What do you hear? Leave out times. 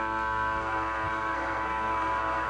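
Pro Boat Alpha radio-controlled jet boat under way: its drive gives a steady high whine, with a few dull knocks from the hull hitting small waves.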